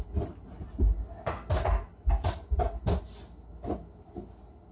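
A heavy thud as someone lands from a jump on the floor, then a string of irregular short knocks and bumps from the ball and from movement against the floor and furniture. The knocks die away a little after four seconds in.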